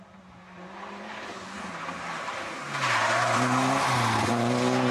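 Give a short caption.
Rally car engines driven hard on a tarmac stage, revving up and dropping back again and again through gear changes. The sound comes as several separate passes, with abrupt breaks between them.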